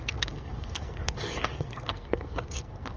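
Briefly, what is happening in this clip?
Close-up eating sounds of two people chewing braised chicken and dried radish greens.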